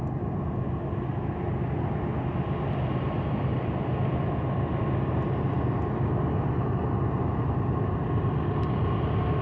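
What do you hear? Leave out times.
Diesel locomotives hauling a double-stack intermodal freight train, their engines droning with a few steady tones and growing steadily louder as the train approaches.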